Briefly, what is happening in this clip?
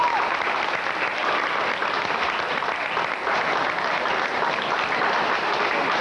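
A crowd applauding steadily, many hands clapping at once, with voices calling out over it, during a trophy celebration after a basketball final.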